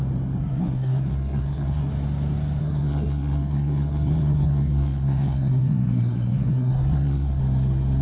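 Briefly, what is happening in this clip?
Small loaded diesel tipper truck's engine pulling hard in low gear as it climbs a dirt ramp out of a pit.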